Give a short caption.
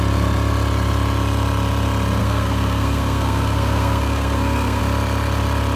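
Tohatsu 6 hp four-stroke outboard motor running under way.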